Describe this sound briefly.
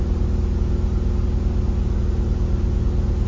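Steady low machine hum with a constant pitch and no changes; the salt being shaken in is not audible over it.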